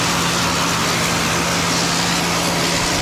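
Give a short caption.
Single-engine turboprop of a Cessna Caravan jump plane running on the ground, a steady low hum over a dense hiss.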